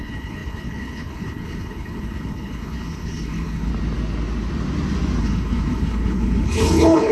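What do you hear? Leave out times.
Pair of LIRR MP15AC diesel locomotives approaching with a low rumble that grows louder.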